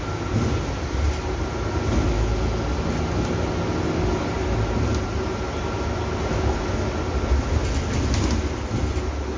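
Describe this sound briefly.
City bus interior while driving: a steady low rumble of engine and road with light rattles and clicks from the fittings.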